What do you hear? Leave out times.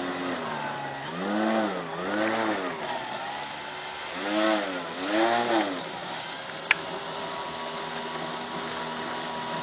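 Radio-controlled P-51 Mustang model airplane's motor running steadily at low throttle.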